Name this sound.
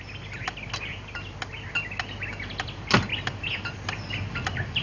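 pickup truck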